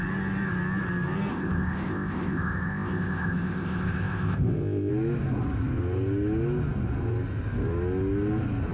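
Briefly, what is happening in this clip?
Snowmobile engine running while the sled is ridden, its pitch rising and falling again and again as the throttle is worked.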